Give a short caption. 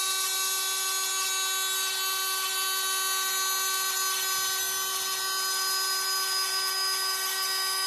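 CNC router's high-speed spindle milling a lock slot into an aluminium door profile: a steady high-pitched whine of several tones over a hiss of cutting and coolant spray.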